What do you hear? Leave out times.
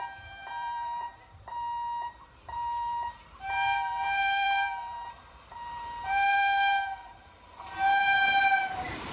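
A level-crossing warning buzzer beeps repeatedly.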